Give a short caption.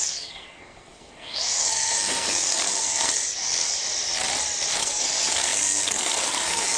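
String trimmer running at full throttle, cutting grass with a steady high whine.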